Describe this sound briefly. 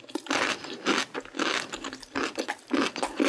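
Close-miked eating sounds: chewing with wet mouth noises.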